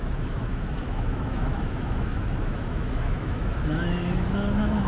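City street traffic rumbling steadily, with a vehicle engine's tone coming in about four seconds in and rising slightly in pitch as it grows louder.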